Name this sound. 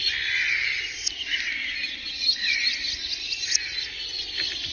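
nature ambience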